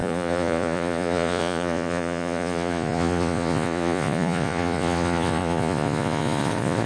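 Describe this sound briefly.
Tractor diesel engine running under load as it pulls a mounted disc plough through the soil, its pitch rising and falling.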